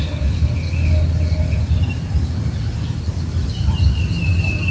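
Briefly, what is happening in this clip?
Birds chirping and calling over a low steady rumble of outdoor noise.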